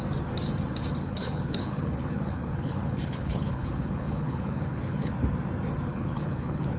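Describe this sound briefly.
A small knife scraping and cutting through packed kinetic sand.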